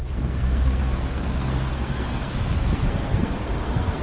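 Steady low rumble of city street traffic, with buses and cars moving along the street and a faint engine hum under it for the first couple of seconds.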